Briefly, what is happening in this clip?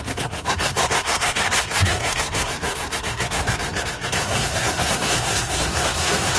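A stiff natural-bristle scrubbing brush scrubs the soapy canvas upper of a Dior sneaker.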